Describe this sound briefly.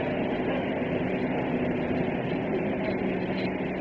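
Steady machinery drone with a low hum underneath, unchanging throughout.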